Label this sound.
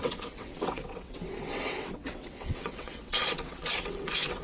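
ratchet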